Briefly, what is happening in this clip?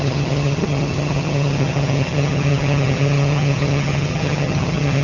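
Diesel engine of a JCB backhoe loader running steadily as it digs soil with its bucket.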